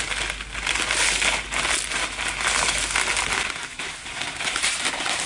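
Plastic packet of thin dry vermicelli crinkling as gloved hands squeeze and work it, with the brittle strands rustling as they spill into a steel wok.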